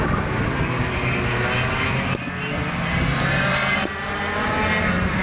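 125cc six-speed shifter karts' two-stroke engines at racing speed, the engine pitch climbing and falling as they drive, with two brief breaks in the note.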